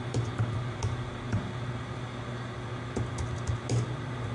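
Computer keyboard keys and mouse buttons clicked at irregular intervals, a handful of short sharp clicks, over a low steady hum.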